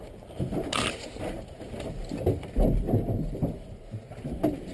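Irregular thuds and knocks of someone scrambling into a wooden bunker: footsteps, and gear bumping against the wooden walls and floor, with a short sharp rustle about half a second in and a deep thump near the middle.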